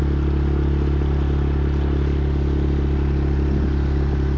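Inflatable boat's outboard motor running steadily at cruising speed, with an even, unchanging engine note and water noise.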